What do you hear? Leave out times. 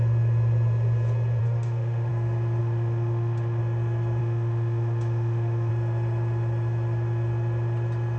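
Creality Ender 3D printer running with a steady low hum while it is still busy with its current step.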